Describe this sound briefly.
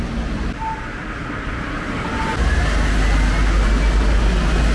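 Street traffic: cars passing on a wet road.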